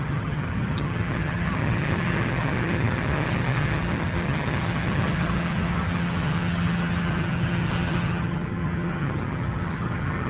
Cock o' the North Road Races ... Oliver's Mount ... ultra lightweight / lightweight motorbike qualifying ...
Scarborough, UK, 24 June 2017, ~11:00